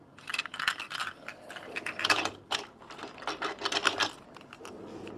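Pull-back spring motor of a toy CK100 steam locomotive, its small plastic gears whirring and clicking as the wheels turn, in about three bursts of roughly a second each.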